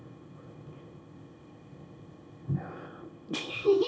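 A person sneezes once, sharply, near the end, after a short breath-like sound just before it. Until then only a low, quiet background is heard.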